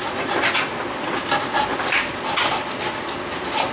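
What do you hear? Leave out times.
Knife scraping and slicing along the rib bones of a wild boar saddle as the loin is cut free, a faint rubbing scrape with scattered small clicks.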